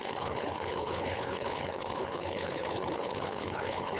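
Drag-radial race car engines idling steadily at the starting line.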